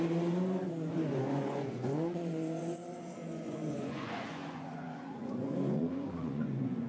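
Mk1 Ford Cortina's engine revving up and down through tight manoeuvres, with tyres squealing and skidding about one and a half to four and a half seconds in.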